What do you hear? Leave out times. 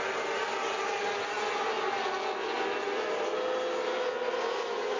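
Several micro sprint cars' 600cc motorcycle engines running at high revs as the cars circle the dirt oval, a loud, continuous engine drone whose pitch rises and falls gently as the cars pass and the drivers lift and accelerate.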